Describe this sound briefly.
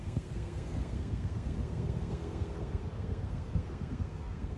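Wind rumbling on a phone's microphone over a city street's steady background noise, with no voices.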